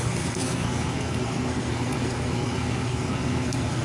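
A steady low hiss of background noise, with a few faint light ticks as a small paper sticker is picked at and peeled by hand.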